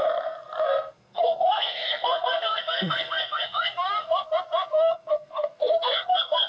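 Talking plastic cat squeezer toy playing a recorded laugh through its small speaker: a long string of quick, high chuckles with a short break about a second in.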